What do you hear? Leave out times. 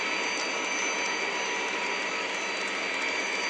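Model double-stack container train cars rolling steadily past on the layout track: an even, continuous rolling whir with a few faint steady high tones, easing slightly in level.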